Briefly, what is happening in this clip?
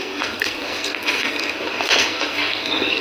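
A metal spoon scraping and clinking in a steel bowl of samosa matar, with a few sharp clinks.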